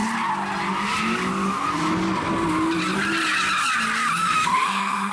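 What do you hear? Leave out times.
A car doing donuts: its engine revs in short rising pulses, over and over, while the rear tyres squeal and skid in a wavering high screech.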